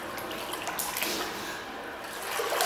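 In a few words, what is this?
water splashing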